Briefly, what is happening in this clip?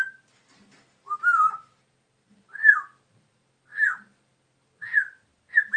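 African grey parrot whistling a series of about ten notes.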